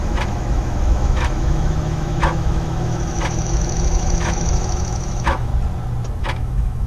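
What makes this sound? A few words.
ticking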